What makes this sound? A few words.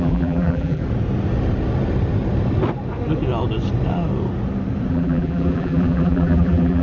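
engine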